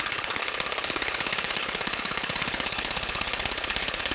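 Riveting machine hammering a red-hot steel rivet into a steel angle: a fast, even, metallic rattle of blows, many to the second, that stops suddenly near the end as the head is formed.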